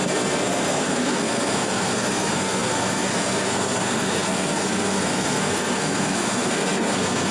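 Steady rushing noise on an old 16mm film soundtrack, with a faint short click about six and a half seconds in.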